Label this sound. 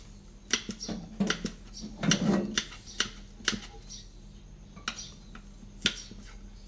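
utensil on cookware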